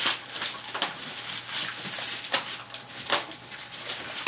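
Wrapping paper being torn and crumpled off a large gift box: irregular crackling with several sharp rips.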